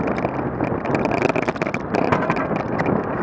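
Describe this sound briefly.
Wind buffeting the microphone of a moving bicycle, over steady road noise.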